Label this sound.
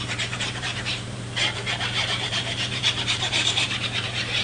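glue bottle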